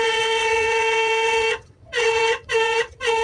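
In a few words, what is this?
horn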